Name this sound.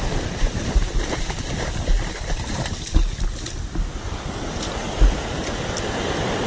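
surf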